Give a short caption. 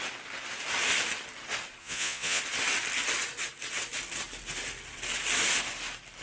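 Thin plastic wrapping crinkling and rustling as a boxing glove is worked out of its bag.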